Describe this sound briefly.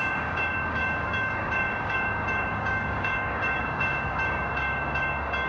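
Railroad crossing bell ringing steadily while a Union Pacific freight train approaches and sounds its horn in three blasts.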